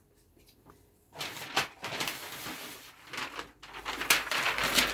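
Large sheet of pattern paper rustling as it is handled, lifted and laid flat over another sheet on a table, starting about one and a half seconds in.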